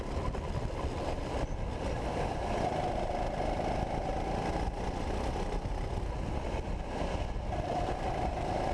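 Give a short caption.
Go-kart engine running at race speed, its pitch climbing several times as the kart accelerates out of the corners, over a steady low rumble.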